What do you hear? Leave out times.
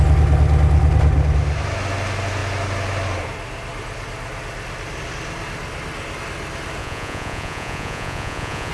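Porsche 928 V8 running steadily, heard close to its exhaust.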